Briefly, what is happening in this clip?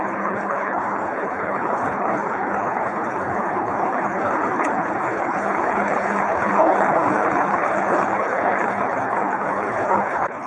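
Steady outdoor harbour noise with wind on the microphone.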